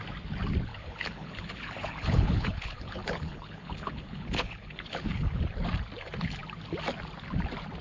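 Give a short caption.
Wind buffeting the microphone and sea water lapping around a small boat, with irregular low thumps.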